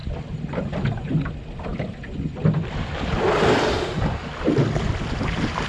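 Wind buffeting the microphone over a steady low rumble, with a louder rushing whoosh about two and a half to four and a half seconds in.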